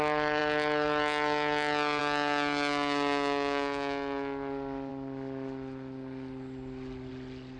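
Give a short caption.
Wolf Pitts Pro aerobatic biplane's piston engine and propeller at full power on a low pass: a loud, steady drone.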